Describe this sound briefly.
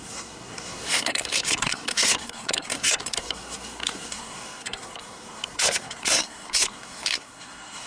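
Corona Standard manual typewriter being typed on: sharp clacks of the typebars striking the platen, in several quick runs of keystrokes with short pauses between them.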